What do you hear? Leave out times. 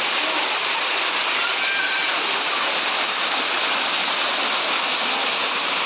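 Steady, loud rush of a small waterfall, its water cascading and sheeting over rock slabs close by.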